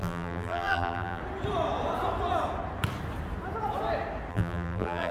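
Several sharp slaps of a jokgu ball being kicked and bouncing on the court, the loudest about halfway through, with players' shouts and voices in between.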